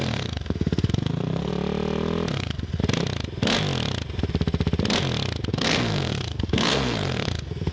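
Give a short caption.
Kawasaki KFX450R quad's single-cylinder four-stroke engine, breathing through an aftermarket Barrett exhaust, being revved.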